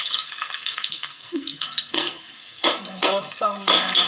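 Sliced onions frying in hot oil in a wok, sizzling, with a metal spatula knocking and scraping against the pan several times as they are stirred. The sizzle grows louder near the end.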